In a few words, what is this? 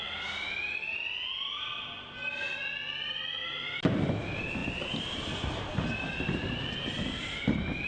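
fire alarm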